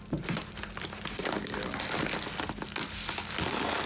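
Packaging crinkling and rustling as it is opened by hand, in a run of short crackles, the sharpest about three seconds in and again shortly after.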